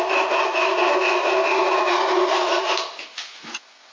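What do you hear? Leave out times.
Small hand saw sawing a wooden peg flush with a wooden handle rail in quick short strokes.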